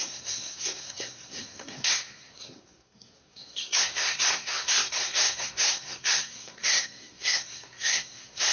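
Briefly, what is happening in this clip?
Manual hand pump inflating a foil balloon.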